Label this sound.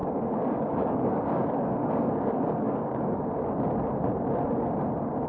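thunder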